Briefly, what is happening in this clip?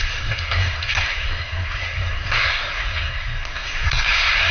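Ice hockey skates scraping and carving on the ice during play, with a few sharp clacks of stick and puck and a steady low rumble.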